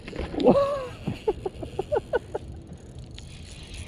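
A man's excited shout, then a quick run of short laughs, as a carp is hooked.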